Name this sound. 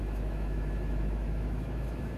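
car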